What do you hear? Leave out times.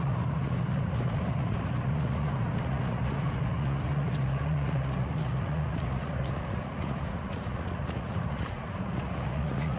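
Bicycle rolling along a paved trail.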